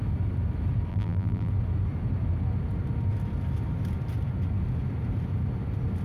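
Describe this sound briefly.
Airbus A319 cabin noise during the descent to land: a steady low rumble of engines and airflow, with a faint steady whine over it.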